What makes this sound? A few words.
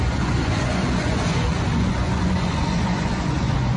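engine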